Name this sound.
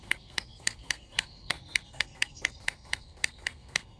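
electric motor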